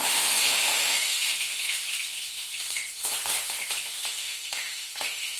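Fresh curry leaves hitting hot oil with mustard seeds and cumin in a steel kadhai: a loud sizzle that flares right at the start and dies down over the next few seconds, with scattered pops and crackles.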